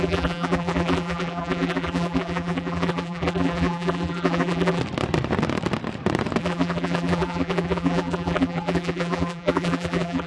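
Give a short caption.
Fireworks finale barrage.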